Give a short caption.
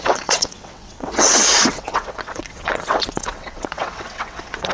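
Close-up eating sounds of a person chewing a mouthful of Buldak spicy instant noodles, with small wet clicks.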